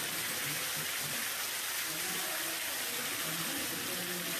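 Steady rush of water from a two-tier underground waterfall in a cave, an even hiss of falling water.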